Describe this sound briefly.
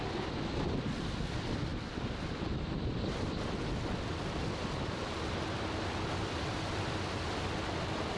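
Steady wind rushing over the microphone while riding an electric scooter at about 45 km/h, with road and tyre noise underneath.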